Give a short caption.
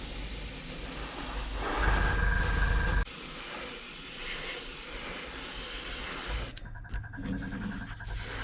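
Airbrush hissing steadily as it sprays paint, broken by several brief pauses.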